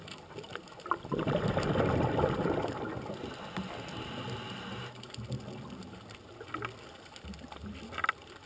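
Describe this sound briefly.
Scuba diver breathing on a regulator, heard underwater.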